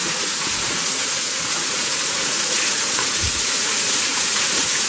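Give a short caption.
Small waterfall splashing steadily onto rocks, a loud, even rush of water.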